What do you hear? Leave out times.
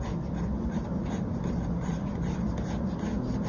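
Graphite pencil scratching across paper in many short, quick sketching strokes.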